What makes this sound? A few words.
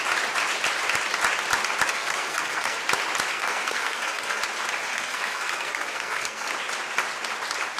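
applause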